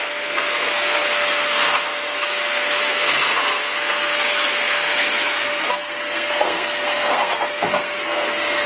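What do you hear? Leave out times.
Canister vacuum cleaner running with a steady whine, its floor nozzle pushed over carpet rugs.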